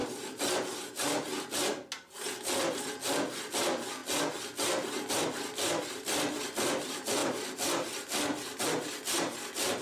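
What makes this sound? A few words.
hand saw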